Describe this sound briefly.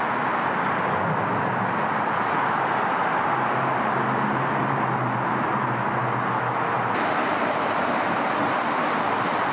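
Steady rush of heavy freeway traffic, cars and trucks passing continuously.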